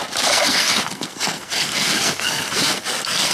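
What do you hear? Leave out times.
Radio-controlled trail truck's electric motor and gears whining in stop-start spurts as the throttle comes on and off.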